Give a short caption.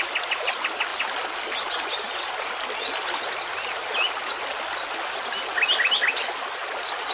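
Small songbirds chirping.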